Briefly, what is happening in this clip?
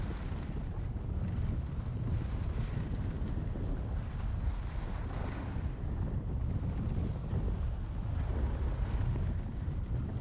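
Wind buffeting the microphone of a camera carried downhill on skis.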